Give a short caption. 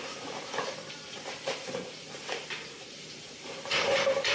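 Kitchen handling sounds: a few light knocks and clatters.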